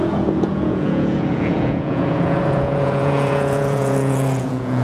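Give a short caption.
A pack of race cars running on the circuit, several engines at once rising and falling in pitch as they accelerate, shift and lift, with cars passing by.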